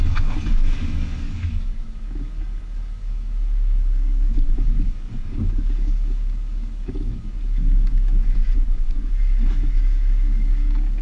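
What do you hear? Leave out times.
Jeep driving off-road, heard from a camera on its driver-side mirror: a steady low rumble from the engine and the running gear.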